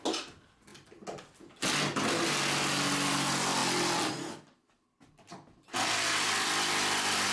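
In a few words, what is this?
power drill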